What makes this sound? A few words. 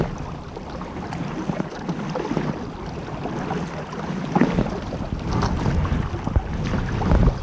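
kayak paddle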